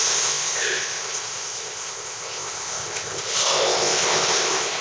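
Ocean surf breaking and washing up the beach, a wave surging louder about three and a half seconds in, with wind on the microphone.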